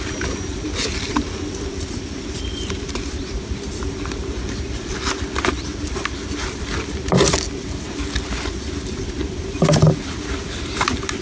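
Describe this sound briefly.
Handling noise from a small PVC-pipe trap being assembled by hand with rubber strips and a bamboo stick: scattered light taps, clicks and rustles.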